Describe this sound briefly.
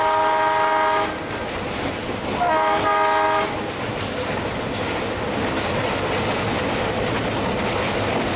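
Alco WDM3D diesel locomotive's air horn sounding, heard inside the cab over the running engine and rail clatter. Two short blasts come first.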